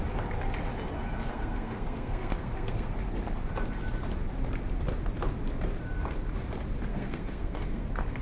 Zhongxiao Xinsheng Station, Taipei City - in the MRT station